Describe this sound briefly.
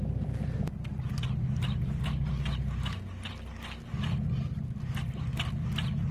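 Spinning reel cranked fast as a jig is worked, its gears making a quick, even clicking rhythm over the steady low drone of a boat engine running.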